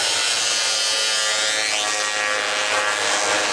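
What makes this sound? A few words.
snowmobile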